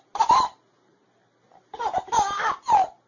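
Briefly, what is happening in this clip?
A baby laughing in three bursts with short pauses between.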